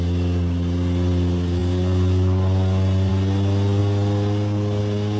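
A 4x4's engine running steadily under load as it wades through a river, its pitch rising slowly.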